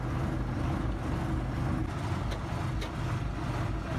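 Ashok Leyland bus's diesel engine idling steadily, with two light clicks about two and a half and three seconds in.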